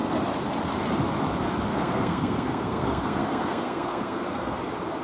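Steady rush of sea waves, with wind buffeting the microphone.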